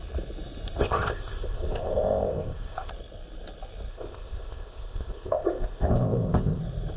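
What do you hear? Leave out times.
Scuba diver breathing through a regulator, recorded underwater.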